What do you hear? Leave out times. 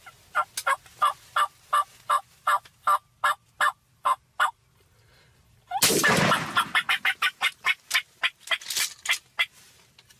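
Wild turkey yelping, a run of about a dozen quick calls at an even pace.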